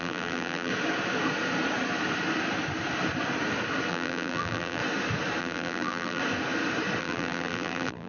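Sovol Zero 3D printer running a print: a steady, loud whir of its fans with a few steady whining tones. It starts suddenly just after the start and drops abruptly to a quieter whir near the end.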